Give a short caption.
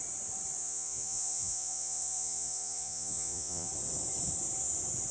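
A steady, high-pitched drone of cicadas.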